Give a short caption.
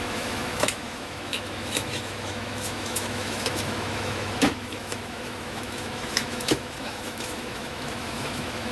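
Kitchen knife cutting stingray wing on a plastic cutting board, with a handful of sharp knocks of the blade and handling on the board, over a steady low hum.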